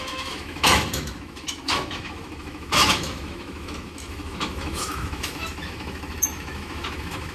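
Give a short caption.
Powertrac Euro 50 tractor's three-cylinder diesel engine running at low revs while it pulls a loaded farm trolley forward. Several sharp knocks and clanks come through, most of them in the later half.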